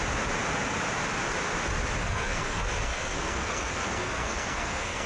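Surf on a sandy beach: small waves breaking and washing up the sand, a steady rushing hiss with a slightly heavier low rumble about two seconds in.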